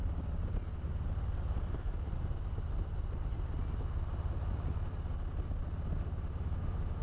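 Harley-Davidson Road Glide's V-twin engine running at a steady cruise, heard from the rider's seat with wind on the microphone: a steady, unchanging low rumble.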